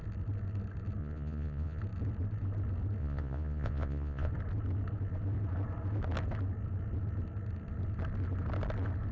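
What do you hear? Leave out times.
Mountain bike ridden over a trail: a loud steady rumble with scattered sharp clicks and rattles from the bike.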